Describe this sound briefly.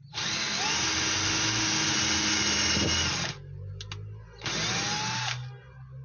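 Cordless drill spinning up and boring a hole into a wooden block.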